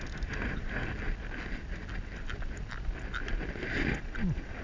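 Fishing reel being cranked to haul up a double of small blowfish: a quick run of fine ticks and whirring, with wind rumble on the microphone. A short falling squeak comes about four seconds in.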